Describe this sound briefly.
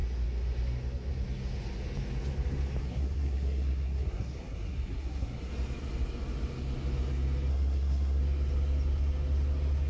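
Steady rushing water of a waterfall.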